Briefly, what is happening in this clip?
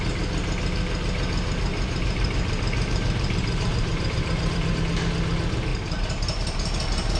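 Massey Ferguson 6028 compact tractor's diesel engine idling steadily.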